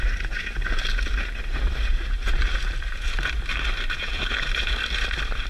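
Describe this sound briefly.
Mountain bike riding downhill over a snowy trail, heard from a helmet-mounted camera: a steady low wind rumble on the microphone under the hiss and rattle of the bike and tyres, with a few louder knocks.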